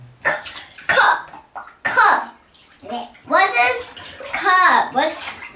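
A young child's voice talking in short, unclear bursts in a tiled bathroom.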